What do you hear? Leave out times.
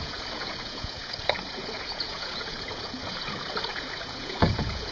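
Canoe paddling on calm water: faint water swishes and drips with scattered light knocks and a few short low thumps.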